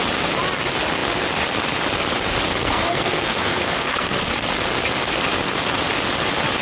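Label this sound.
rain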